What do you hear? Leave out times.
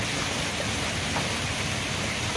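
Heavy wind-driven rain pouring down in a severe storm, with water sheeting off the roof edge; a steady, dense hiss that doesn't let up.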